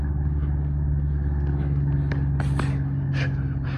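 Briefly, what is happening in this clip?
A man breathing hard from exertion while doing burpees.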